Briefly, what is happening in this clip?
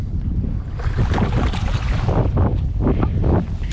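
Wind buffeting the microphone in a steady low rumble, with choppy lake water slapping irregularly against the side of the boat.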